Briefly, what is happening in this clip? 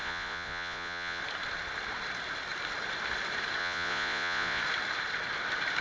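A heavy hailstorm with rain, driven by strong gusty wind, pelting the yard and roofs.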